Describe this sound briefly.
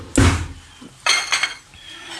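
Cutlery clinking against ceramic dishes.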